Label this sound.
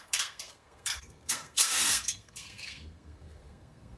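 cordless drill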